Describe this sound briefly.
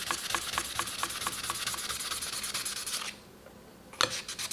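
Sandpaper rubbed in quick back-and-forth strokes over the face of a steel Victorinox chef's knife blade, polishing out scratches left by the whetstone. The strokes stop for brief pauses several times, with a few light knocks.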